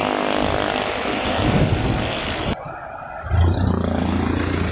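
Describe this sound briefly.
Traffic noise from a moving vehicle: engine and road noise.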